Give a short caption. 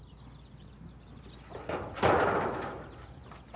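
Native chicken chicks peeping over and over, with a hen clucking among them.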